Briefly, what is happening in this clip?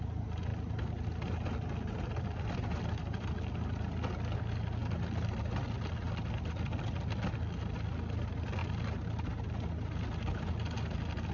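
Kawasaki Mule utility vehicle's engine running steadily at an even pace, a low constant hum, as the machine pushes its front plow blade through fresh snow.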